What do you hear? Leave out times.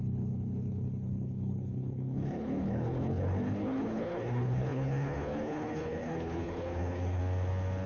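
Suzuki Satria FU single-cylinder four-stroke engine, bored out to 200cc, running on a chassis dyno.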